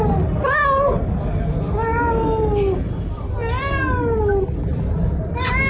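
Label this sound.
cat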